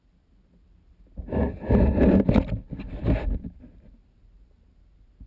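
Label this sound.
camera housing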